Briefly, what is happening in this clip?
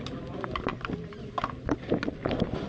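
Scattered sharp knocks and clicks of people getting up from their seats and moving about a crowded room, with faint murmured voices.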